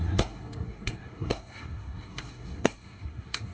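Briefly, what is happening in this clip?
Hammer tapping metal at the clutch centre of a Honda CD 100 engine: about eight sharp strikes at an uneven pace.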